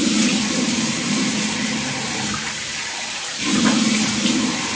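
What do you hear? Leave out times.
Cold water running from a bathroom tap into a sink.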